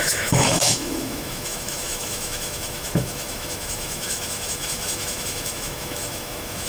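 Felt-tip Arteza Twimarker rubbing faintly in small circles on colouring-book paper. About half a second in comes a quick cluster of sharp clicks, the loudest sound, and later one light knock.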